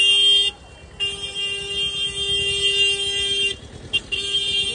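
A vehicle horn blaring in long, steady blasts: one ends under a second in, a second holds for about two and a half seconds, and a third starts just over four seconds in. A low rumble of street noise runs beneath.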